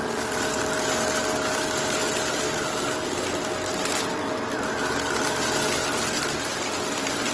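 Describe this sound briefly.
Vacuum cleaner running with its brushroll on a rug.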